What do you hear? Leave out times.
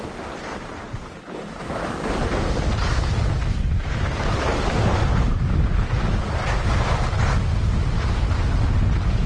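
Skis scraping and carving over chopped-up snow, swelling with each turn, mixed with wind buffeting the microphone.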